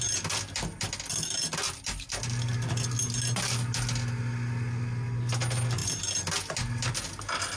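Metal coins clinking and clattering in an arcade coin pusher machine as coins are fed in and land on other coins on the sliding shelf. Many irregular clinks sound over a steady low hum.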